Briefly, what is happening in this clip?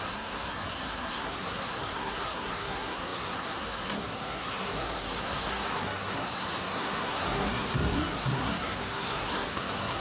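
Heavy rain pouring down steadily onto concrete and roofing, growing a little heavier over the stretch.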